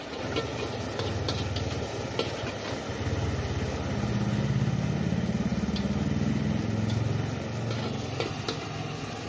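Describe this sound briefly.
Metal spatula scraping and clanking against a steel wok as egg and rice sizzle over a gas burner, in many sharp strokes.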